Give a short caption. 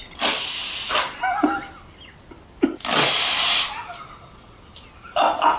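A man laughing hard with a paper party blower in his mouth.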